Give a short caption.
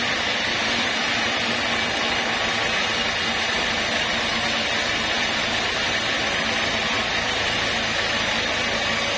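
Band sawmill running steadily, its blade sawing boards from a log of kayu merah jawa (Javanese red wood).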